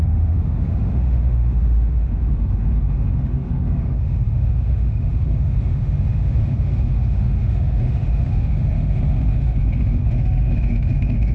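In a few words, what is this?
car engine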